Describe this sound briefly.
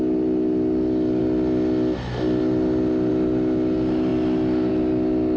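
Small engine running steadily close by, holding one unchanging pitch.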